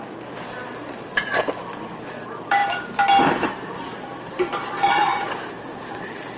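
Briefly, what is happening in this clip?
Metal spatula scraping and clinking against a skillet and a ceramic plate while serving scrambled egg with fried corn tortilla pieces: several clusters of knocks, each with a short ring, over a faint steady sizzle from the hot pan.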